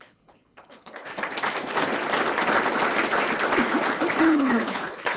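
Audience applauding. The clapping builds up about a second in and dies away near the end, with a brief falling voice sound in the middle.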